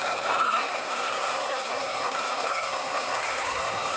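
Large wheel loader's diesel engine running steadily under load as the machine scoops and lifts a bucket of coal, with slight shifts in engine pitch.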